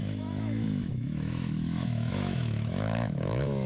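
An SSR pit bike's small four-stroke single-cylinder engine running, its pitch rising and falling several times as the throttle is worked.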